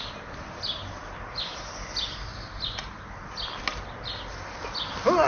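A bird chirping repeatedly, short high chirps about two a second over a low background hum. Near the end a louder animal call with rising pitch cuts in.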